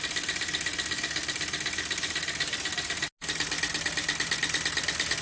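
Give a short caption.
Tarot beam-type model Stirling engine running steadily under its burner flame: a fast, even ticking and clatter from its piston, walking beam and crank linkage.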